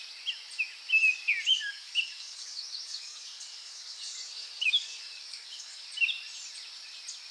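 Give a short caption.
Forest ambience: a steady high-pitched insect drone under songbirds calling in short runs of falling chirps.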